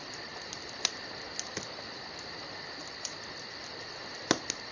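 Crickets chirping steadily, with several sharp clicks scattered through.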